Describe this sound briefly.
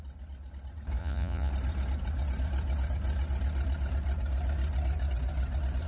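North American Harvard's Pratt & Whitney Wasp radial engine idling on the ground with a deep, steady note.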